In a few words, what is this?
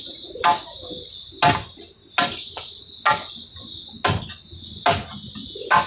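machete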